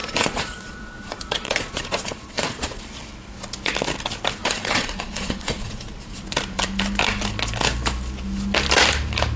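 Deck of tarot cards being shuffled by hand: irregular soft slaps and rustles of cards, with sharper strokes about three and a half seconds in and again near the end.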